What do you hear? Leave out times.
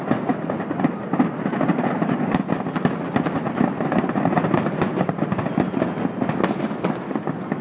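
Fireworks finale barrage.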